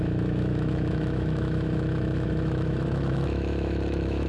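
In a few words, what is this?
ATV engine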